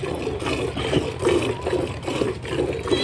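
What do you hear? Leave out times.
A cow being milked by hand into a steel bucket.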